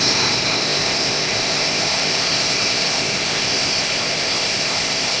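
FTPE-1200 air bubble film machine running, making 30 mm bubble film: a steady, even machine noise with a strong high hiss.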